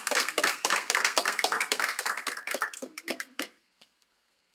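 A small group of people applauding, the clapping thinning out and stopping about three and a half seconds in.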